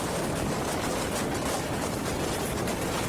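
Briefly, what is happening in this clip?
Passenger train running at speed, heard from an open coach door: a steady rush of wind on the microphone over the running noise of the train.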